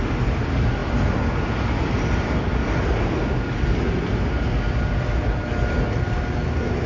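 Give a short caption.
Autorack freight cars rolling past: a steady low rumble of wheels on rail.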